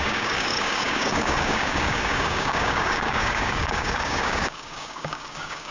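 Bicycle tyres rolling over a dirt trail, a steady crunching rumble with light rattles, with a few faint short high chirps in the first second or so. It cuts off abruptly about three-quarters through, leaving near quiet with a few faint clicks.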